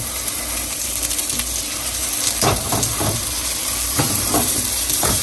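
Vegan burger patties sizzling in oil in a nonstick frying pan. A spatula scrapes and taps against the pan about five times in the second half as the patties are turned.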